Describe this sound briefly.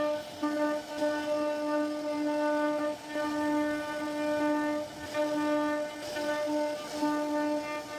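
CNC wood router spindle running at a steady high whine while its bit carves a relief pattern into a wooden panel, the tone dipping briefly now and then.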